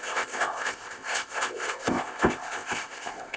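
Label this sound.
wire brush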